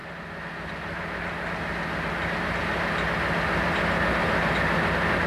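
InterCity 225 electric train (Class 91 locomotive with Mark 4 coaches) approaching, its running noise growing steadily louder, with a steady low hum underneath.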